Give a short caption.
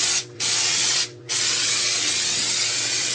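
MIG welder crackling in short stitch-weld runs on the sheet-steel floor-pan seam of a mini truck, with brief pauses between runs.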